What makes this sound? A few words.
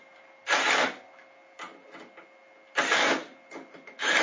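cordless screwdriver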